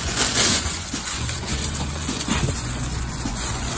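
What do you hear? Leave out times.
Plastic shopping bag crinkling and rustling continuously as gloved hands handle it and lower it into a clear plastic box.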